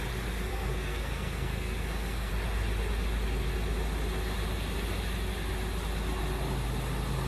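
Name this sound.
ship engine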